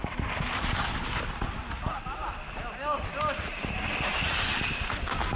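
Mountain bike rolling down a dirt forest singletrack: a steady low rumble of tyres on the trail with frequent sharp knocks and rattles from the bike over bumps, and wind buffeting the microphone.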